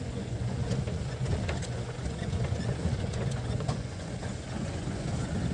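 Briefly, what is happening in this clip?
Jeep engine running as the vehicle drives over a rough, potholed dirt track, heard from inside the cab, with frequent small knocks and rattles from the body.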